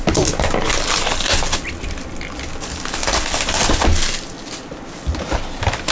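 Plastic shrink wrap being slit with a box cutter and peeled off a sealed cardboard trading-card box, crinkling and tearing in short irregular rustles.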